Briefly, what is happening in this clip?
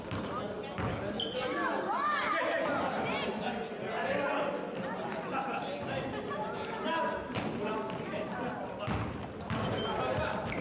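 Basketball game sounds in a large gym: the ball bouncing on the hardwood floor, sneakers squeaking, and players and spectators calling out.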